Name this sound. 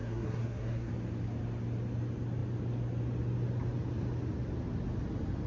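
engine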